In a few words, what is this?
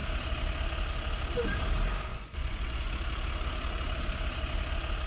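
backhoe engine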